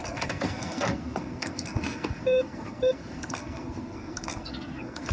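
Control panel of an HP Officejet 4500 all-in-one printer giving two short beeps about half a second apart, amid soft clicks of its buttons being pressed. A couple of louder knocks come near the end.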